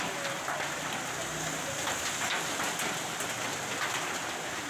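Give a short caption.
Heavy downpour mixed with hail: a steady hiss of rain on the street, with many sharp ticks of hailstones and heavy drops striking hard surfaces.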